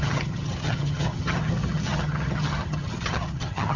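Footsteps on gravel as a person leads a horse, with uneven scattered crunches and a steady low hum underneath.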